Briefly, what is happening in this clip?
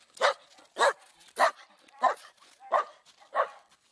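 Dogs barking.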